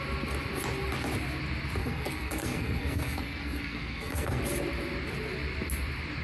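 Scattered light taps and knocks of a baby monkey's hands and feet on a stack of books and a wooden dresser as it climbs and paws around, the loudest a couple of knocks about four seconds in, over a faint steady low hum.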